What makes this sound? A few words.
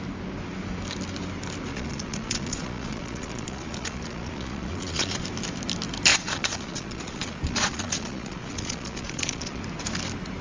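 card pack wrapper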